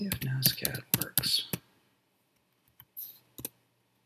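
A man's low voice speaking briefly in the first two seconds, words not made out, then a few short, sharp computer-keyboard key clicks near the end as text is typed.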